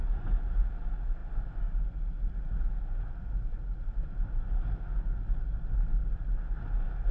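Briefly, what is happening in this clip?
A vehicle on the move.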